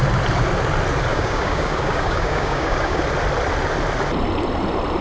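Steady rush of flowing stream water, with a low rumble underneath that comes in just after the start.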